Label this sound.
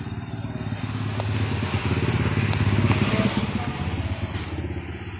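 motor vehicle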